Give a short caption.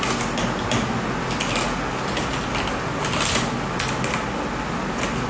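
Typing on a computer keyboard: irregular runs of keystroke clicks with short pauses, over a steady low hum.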